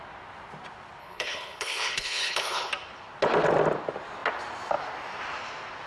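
Metal clinks and knocks of a steel socket and hand tools being handled at a bench vise: a few sharp clicks, a scraping stretch, then a rattling clatter of knocks about three seconds in as the socket is set down on the bench, and a couple of single clicks after.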